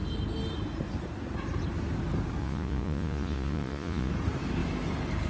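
Steady low rumble of idling vehicle engines and passing street traffic.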